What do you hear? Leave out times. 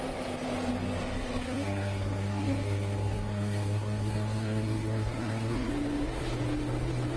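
F-22 Raptor jet turbines running on the ground: a loud, steady rush with a low rumble.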